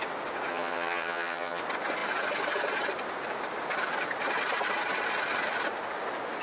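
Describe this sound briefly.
Sandpaper wrapped around a socket rubbing back and forth inside a fiberglass composite rifle stock's barrel channel, sanding the channel out to clear the barrel.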